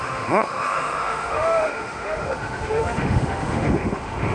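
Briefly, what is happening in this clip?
Bamboo flutes on Vietnamese flute kites (diều sáo) sounding in the wind: several steady whistling tones held together.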